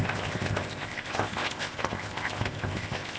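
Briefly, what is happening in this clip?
Wheels rolling over a rough gravel dirt road: a steady rough rolling noise with many small irregular clicks and rattles.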